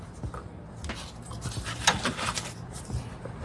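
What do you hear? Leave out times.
Handling noise of a gloved hand pressing paper shop towels into the open thermostat housing to soak up coolant: scattered rustles, scrapes and small clicks against engine-bay parts.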